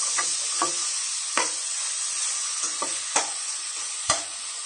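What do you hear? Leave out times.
Radish and onion bhurji sizzling in a metal kadai while a slotted metal spatula stirs it, scraping and knocking against the pan at irregular moments. The sizzle is a steady hiss with sharp clicks from the spatula on top.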